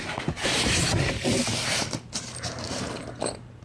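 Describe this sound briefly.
A cardboard box being opened and its packaging handled, making rustling and scraping with scattered clicks.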